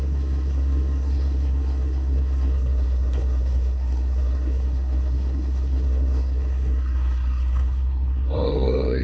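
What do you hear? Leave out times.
Cold start of a Chevrolet C5 Corvette's 5.7-litre V8: after a few quiet clicks.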